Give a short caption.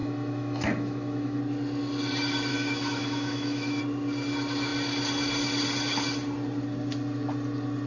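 Leather edge-skiving machine running with a steady hum.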